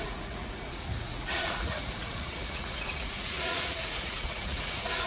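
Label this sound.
steam locomotive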